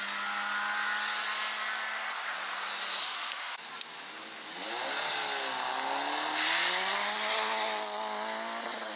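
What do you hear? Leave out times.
Rally car engines at hard throttle, revving and accelerating away through the gears: the engine note climbs, drops back at each shift and climbs again.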